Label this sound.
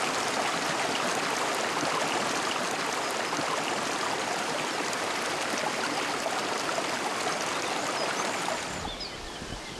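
stream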